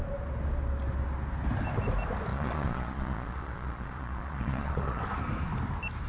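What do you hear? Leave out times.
Wind buffeting the microphone, a steady low rumbling noise.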